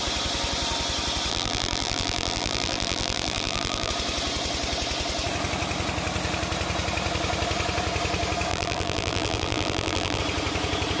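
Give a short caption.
Sawmill band saw running and cutting through a large timber beam.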